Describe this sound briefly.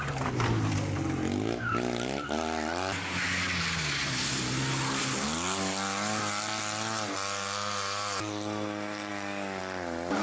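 Fiat 126p rally car's small air-cooled two-cylinder engine revving hard, its pitch climbing and dropping again and again through gear changes, with tyre squeal as the car slides through corners. The sound cuts abruptly from one run to another several times.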